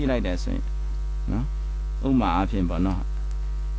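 Steady low mains hum at about 50 Hz runs under the recording. A man speaks short phrases over it at the start and again past the middle.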